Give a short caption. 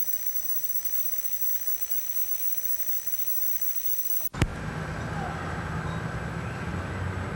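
Dropped-out videotape audio.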